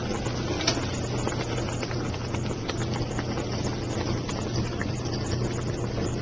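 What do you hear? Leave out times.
Battered Oreos sizzling in a deep fryer's hot oil, a steady hiss over a low hum.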